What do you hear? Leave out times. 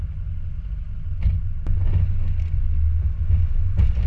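2006 Ford F250's 6.0 Powerstroke V8 turbodiesel running steadily as a low rumble, heard from the cab while plowing snow, with scattered sharp knocks and clatter.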